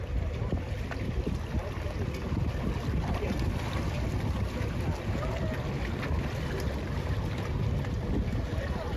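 Gusty wind buffeting the microphone: an uneven rumble that rises and falls throughout. Faint, distant voices come through about halfway in.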